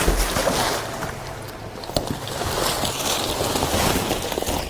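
Large black plastic bag rustling and crinkling as it is pulled open and handled, with a sharp crackle about two seconds in.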